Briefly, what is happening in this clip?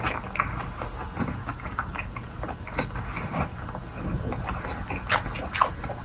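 A person chewing and biting into crispy battered fried fish and fried butterfly shrimp close to the microphone: quiet, scattered crunches and wet mouth sounds.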